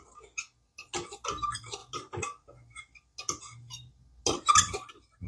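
Metal fork stirring a cornstarch slurry in a glass measuring cup, clinking against the glass in quick, irregular clicks.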